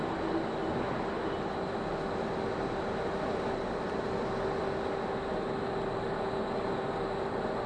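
Marion 160 cubic-foot paddle mixer running, its 40 hp electric drive turning the paddle shaft: a steady mechanical running noise with a few constant held tones, unchanging throughout.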